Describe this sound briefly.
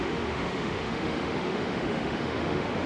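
Ocean surf breaking on a sandy beach: a steady, even wash of waves with no single crash standing out.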